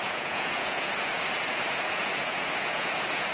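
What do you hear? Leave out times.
Heavy downpour: a steady, loud hiss of rain.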